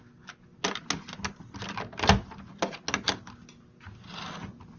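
Handling noise as a cover is fitted onto a small model: a run of sharp, irregular clicks and taps, then a short soft rustle about four seconds in.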